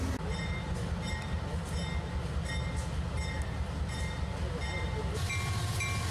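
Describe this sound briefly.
CSX diesel freight locomotives passing close by, a heavy low engine rumble throughout.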